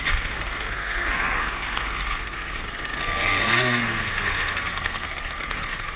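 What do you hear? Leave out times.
Derbi Senda moped engine running under the rider.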